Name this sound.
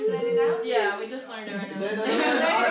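people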